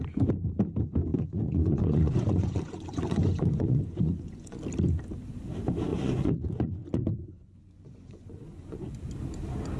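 Water slapping against a plastic Hobie kayak hull and wind buffeting the microphone, with many sharp knocks of fishing gear being handled; it drops much quieter about seven seconds in, then builds again.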